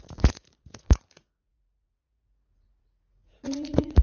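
Crinkling and tearing of the plastic wrapping of a Mash'ems capsule being opened, with crackling clicks, broken by about two seconds of dead silence before the crinkling resumes.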